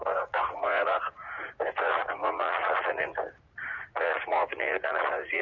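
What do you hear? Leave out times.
A man speaking Azerbaijani over a telephone line, the voice thin and narrow in range.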